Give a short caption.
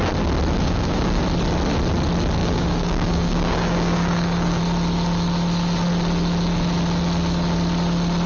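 XLPower 520 electric RC helicopter's motor and rotor, heard from a camera mounted on the frame: a loud, distorted steady hum and whine at flight speed.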